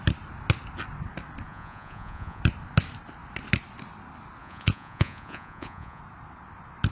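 A Gaelic football being kicked off the instep and caught, heard as a series of sharp thuds at uneven intervals, several coming in close pairs.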